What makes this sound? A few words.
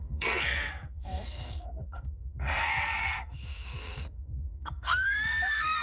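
breathing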